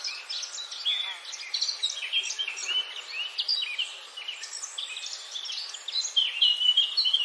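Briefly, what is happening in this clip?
Many small birds chirping and twittering at once in a dense, continuous chorus of short high chirps.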